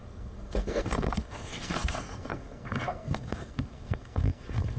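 A string of irregular clicks, knocks and short rustles starting about a second in, with the busiest stretch soon after.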